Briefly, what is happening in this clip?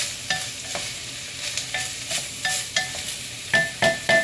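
Wooden spoon stirring diced vegetables sautéing in oil in a glass casserole pot, over a steady sizzle.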